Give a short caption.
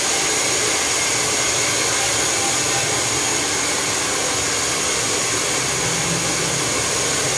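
Handheld hair dryer blowing on a customer's hair.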